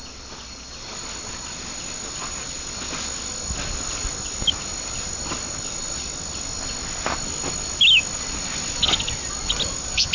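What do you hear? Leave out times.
Jungle insects keep up a steady high-pitched drone.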